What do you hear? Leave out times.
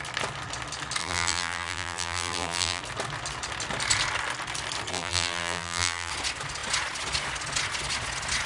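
Steel marbles clattering as they run through the Marble Machine X's new marble divider while it fills on its first test, a dense rattle of many small clicks over a low mechanical hum from the cranked machine.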